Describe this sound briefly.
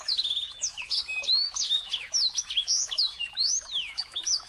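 Small songbirds chirping rapidly in dense, overlapping runs of high, thin notes.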